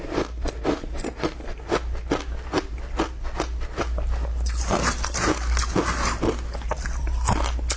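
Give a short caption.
Shaved ice topped with passion fruit pulp and seeds being bitten and chewed close to the microphone: a dense, continuous run of crunches.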